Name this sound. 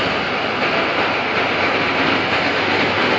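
train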